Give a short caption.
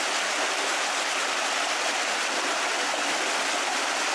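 Steady rush of a shallow stream spilling over rock ledges in small cascades and churning in pools.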